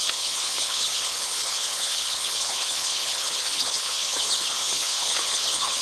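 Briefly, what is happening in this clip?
Steady high-pitched chorus of crickets and other field insects, with a thin constant whine on top and a few faint short chirps and clicks scattered through.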